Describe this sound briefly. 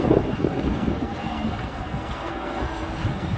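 Excavator diesel engine running.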